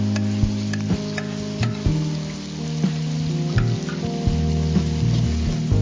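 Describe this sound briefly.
Chopped onions, garlic, green chillies and curry leaves sizzling as they fry in hot oil in a pan, stirred with a spatula that clicks and scrapes against the pan again and again.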